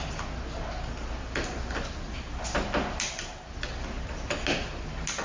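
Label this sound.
socket wrench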